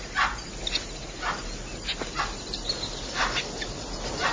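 Alarm calls from the impala and baboon sentries that have spotted the lions: short, sharp barks or snorts repeated irregularly, roughly two a second, warning that a predator is close.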